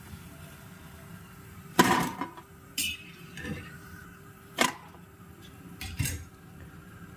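Metal kitchen utensils clinking and clattering against a pan, about five times over a few seconds, the loudest about one and a half seconds in, over a faint steady hum.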